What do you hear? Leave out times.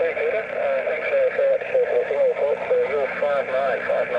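Single-sideband voice traffic on the 40-metre band coming from a Yaesu FT-817's speaker: thin, narrow-band voices over a steady hiss.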